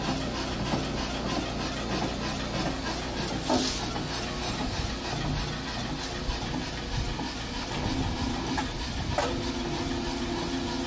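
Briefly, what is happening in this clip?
Hitachi PF110F Super Surfacer running with a steady mechanical noise.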